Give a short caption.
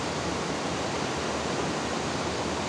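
River water flowing, a steady babbling rush.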